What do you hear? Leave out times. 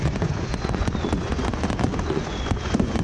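Daytime fireworks barrage, likely the finale: a dense, unbroken stream of bangs and crackling from many shells bursting at once.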